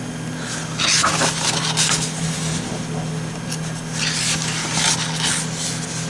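Pages of a comic book being turned by hand: paper rustling in two spells, about half a second in and again around three and a half seconds in, with two sharp snaps of paper in the first spell.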